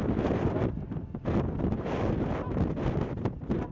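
Wind buffeting the microphone: a loud, gusty rumble that swells and dips unevenly.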